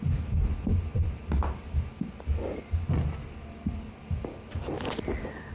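Soft low thuds and a few sharper clicks as small toy bird figurines are set down and shifted about on a cloth-covered table.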